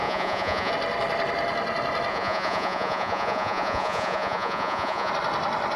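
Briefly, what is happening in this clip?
Model diesel locomotive running along the track, its electric motor and gears whining steadily, the pitch slowly rising and falling.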